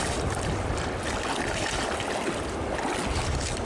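Shallow river water sloshing and splashing as mud is scooped up by hand and dragged with a hoe, with small irregular splashes and scrapes over a steady wash of water noise.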